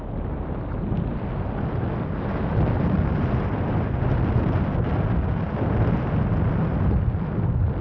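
Wind buffeting the microphone of a 360 camera mounted on the roof of a moving car: a steady, low rumbling noise with no pauses.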